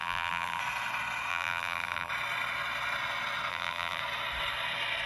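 Model freight cars rolling past on model railroad track: a steady whirring rattle of wheels on rail.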